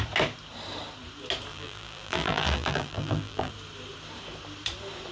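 A spoon knocking and clinking against a metal cooking pot: a few separate sharp clicks, and a quick run of knocks and scrapes about two and a half seconds in.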